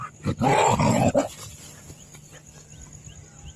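Puppies growling in play, with one short rough growl about half a second in, then quieter.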